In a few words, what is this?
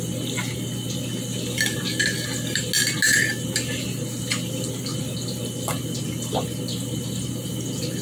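chewing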